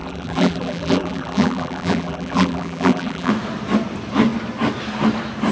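Steam locomotive chuffing at an even beat of about two exhaust beats a second as it pulls away, with a steady hiss of steam.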